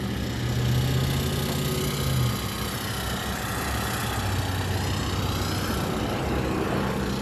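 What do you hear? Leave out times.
Small engine running steadily, a portable generator on the job site.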